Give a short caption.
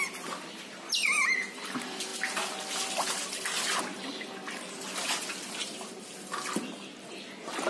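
Water running from a garden hose into a plastic basin, a steady splashing pour.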